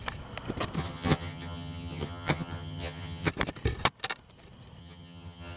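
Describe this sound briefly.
Camera handling noise.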